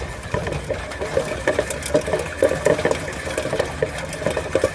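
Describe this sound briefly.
Degu moving in a plastic exercise wheel: faint, quick, irregular pattering and clicking.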